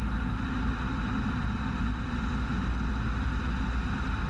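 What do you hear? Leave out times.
Steady wind buffeting and road noise on a car-mounted camera held low near the pavement while the car drives at speed, mostly a deep rumble with no breaks.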